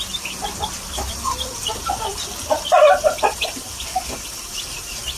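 Newly hatched chicks peeping with many short, high cheeps throughout, and a hen clucking softly to them, loudest about two and a half seconds in.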